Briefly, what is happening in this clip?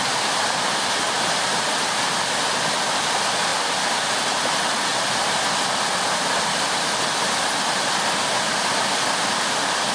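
Flood-swollen river rapids rushing steadily, an even, deep-reaching noise.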